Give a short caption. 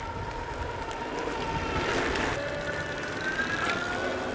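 Electric bike motor whining while riding, rising slowly in pitch over wind and road rumble.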